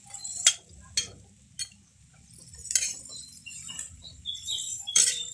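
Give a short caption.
Metal spatula scraping and knocking against a metal wok as shredded cabbage and carrots are stir-fried, in irregular clinks and clanks.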